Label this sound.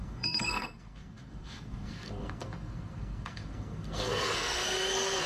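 CNC machine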